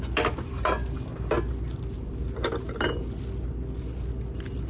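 Light knocks and clinks of kitchenware being handled on a store shelf, about five in the first three seconds, over a steady low hum.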